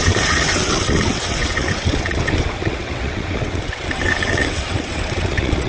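Wind buffeting the microphone with a steady low rumble, and small waves washing on a sandy shore.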